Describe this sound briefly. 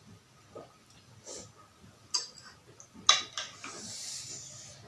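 An aluminium soda can set down on a table with one sharp knock.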